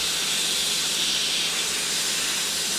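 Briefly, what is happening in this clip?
Hot air rework station blowing a steady hiss of air from its nozzle onto a circuit board, reflowing the solder under a chip.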